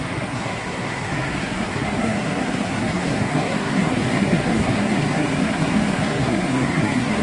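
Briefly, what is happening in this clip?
Commercial coffee roaster and its smoke afterburner running: a steady rush of burner and fan noise with a few steady humming tones.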